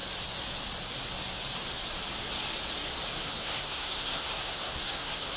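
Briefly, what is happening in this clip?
Steady rain falling on wet pavement and gravel: a dense, even hiss that holds its level throughout.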